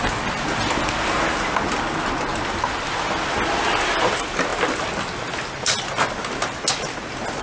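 Footsteps crunching and snapping on debris littering the floor, over a steady hiss; two sharper cracks stand out about five and a half and six and a half seconds in.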